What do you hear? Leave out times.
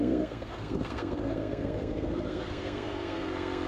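Beta X-Trainer two-stroke dirt bike engine running as it is ridden along a trail, its note rising and falling with the throttle.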